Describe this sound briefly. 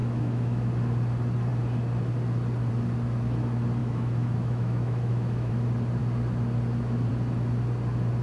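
Steady low hum inside a stationary 700 Series Shinkansen car, from its onboard equipment running while it stands at the platform.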